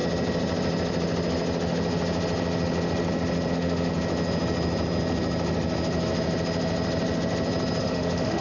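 Helicopter turbine and rotor noise heard from inside the cabin: a loud, steady drone with several constant tones.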